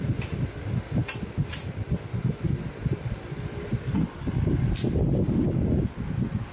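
Muffled, uneven rumbling and rustling of a phone's microphone being handled or covered, with a few sharp clicks.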